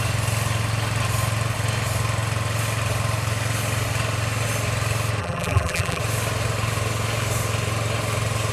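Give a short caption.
Air compressor running steadily with a low hum, under the hiss of a gravity-feed spray gun spraying clear coat in short on-off passes.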